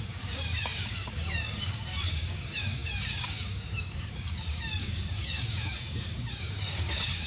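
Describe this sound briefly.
Outdoor ambience.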